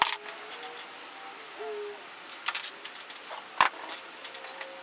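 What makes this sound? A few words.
handled objects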